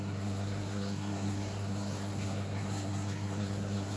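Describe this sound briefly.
Steady low electrical hum with an even hiss over it, from a running household appliance in a small kitchen.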